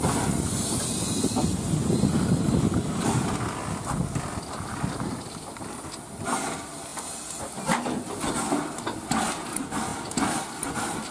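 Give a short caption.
Steam locomotive hissing steam.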